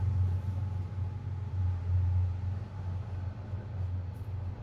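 A train passing, heard as a steady low rumble that swells and eases slightly.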